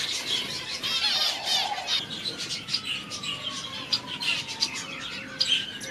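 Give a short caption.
A mixed aviary of zebra finches and Bourke's parakeets, many small birds chirping and calling continuously in quick, overlapping high notes.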